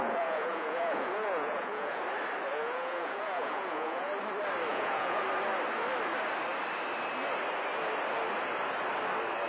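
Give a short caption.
CB radio receiving distant channel 28 skip, long-range signals that fade and blur.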